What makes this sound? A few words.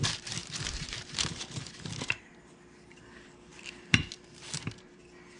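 wax paper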